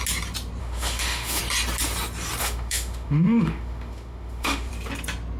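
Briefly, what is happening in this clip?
Metal chopsticks scraping and clinking against a ceramic plate as the last food is raked off the tilted plate into the mouth.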